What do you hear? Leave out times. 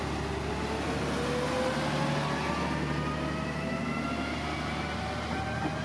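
Amagi Railway AR300-series diesel railcar pulling away: the engine running steadily.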